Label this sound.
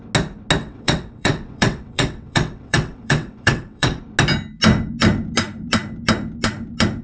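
hammer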